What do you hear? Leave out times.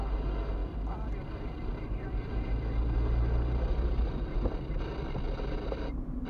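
Car engine and tyre noise heard from inside the cabin while driving slowly, the low rumble swelling a few times as the car speeds up.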